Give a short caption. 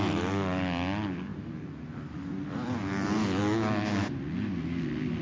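250cc motocross bikes revving hard as they ride past one after another, engine pitch rising and falling quickly as the riders work the throttle and shift.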